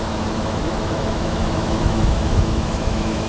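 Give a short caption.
A steady rushing noise with a strong low rumble, growing slightly louder.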